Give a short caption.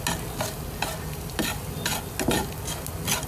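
Small dried anchovies frying in a wide metal pan while chopsticks stir and scrape them against the metal. Irregular sharp clicks and scrapes sound over a steady light sizzle.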